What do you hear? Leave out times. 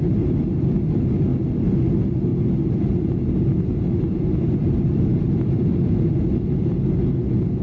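Steady in-flight cabin noise of a jet airliner heard at a window seat: a constant low rumble of engines and airflow.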